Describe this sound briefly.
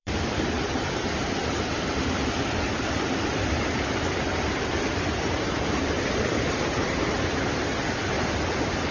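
Waterfall rushing into a rock pool.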